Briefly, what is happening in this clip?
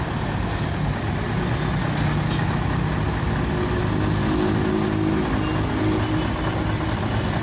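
Mercedes-Benz tractor unit's diesel engine running as the truck reverses under a trailer for fifth-wheel coupling, with a few faint short hisses of air.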